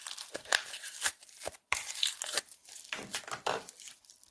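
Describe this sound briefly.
Yellow foam-bead clay being squeezed and torn apart by hand, a dense crackling and crunching of the tiny foam beads.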